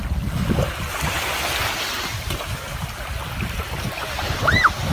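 Small lake waves lapping and breaking at the shoreline, with wind rumbling on the microphone. A short high call is heard near the end.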